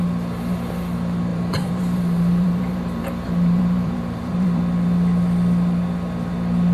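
Steady low mechanical hum, with one sharp click a little under two seconds in.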